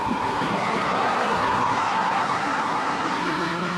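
A car passing on the road alongside, its tyre and road noise swelling to a peak about two seconds in and then fading. A low steady hum underneath grows clearer near the end.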